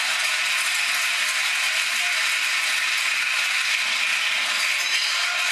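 Steady, dense din of a basketball crowd in a sports hall, with no single sound standing out. It sounds thin, with little bass.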